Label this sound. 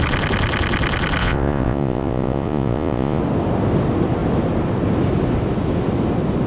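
camera shutter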